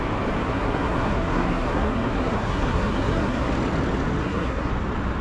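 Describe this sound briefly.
Steady city street traffic.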